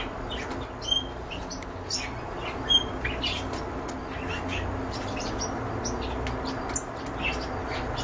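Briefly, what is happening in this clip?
Caged canaries giving short, scattered chirps, with light clicks and rustles of birds moving about the cage, over a steady low hum.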